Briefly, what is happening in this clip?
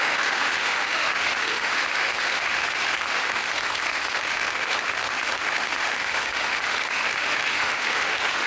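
A large audience applauding steadily, with no break.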